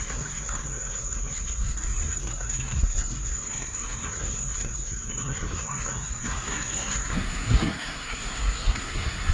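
Water sloshing and lapping against the hull of a wooden longboat as it is paddled along a bank of nipa palms, over a low rumble. A steady high-pitched whine stops suddenly about seven and a half seconds in.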